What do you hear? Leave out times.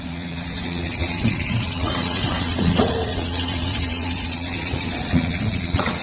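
Double-headed pipe chamfering machine running: a steady motor hum under a loud hiss.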